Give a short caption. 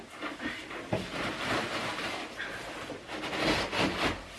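Handling noise.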